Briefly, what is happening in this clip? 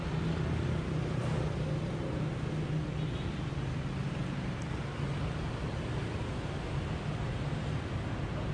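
Motor vehicle engines running at a steady idle with traffic noise, a constant low drone.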